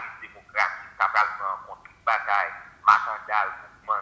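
Speech played from a phone's speaker into a microphone: a talking voice that sounds thin and tinny, with no low end.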